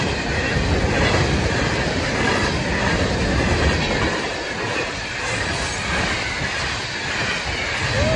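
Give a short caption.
Freight train of tall-sided coal gondola cars rolling past close by: a steady rumble of steel wheels on rail, with clickety-clack over the rail joints and some wheel squeal.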